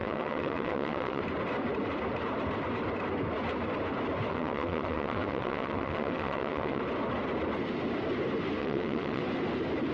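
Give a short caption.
Steam express locomotive running at speed, heard from the footplate: a steady, loud rushing rumble that holds unbroken throughout, with a faint thin tone above it.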